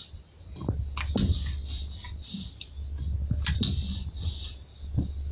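Wooden rolling pin rolling out roti dough on a wooden rolling board (chakla), with a few sharp wooden clicks and knocks coming in pairs about every two seconds over a faint steady hiss.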